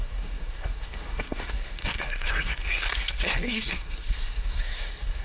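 Small spinning reel on an ice-fishing rod clicking and ratcheting as it is worked, a quick run of mechanical clicks through the middle, with a voice near the end.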